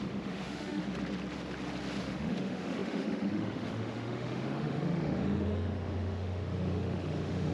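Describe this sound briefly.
A fishing boat's outboard motor running, over water and wind noise.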